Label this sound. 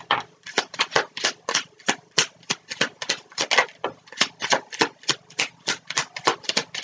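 playing cards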